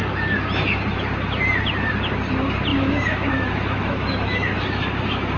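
A houseboat's engine running with a steady low hum, with birds giving repeated short chirps over it.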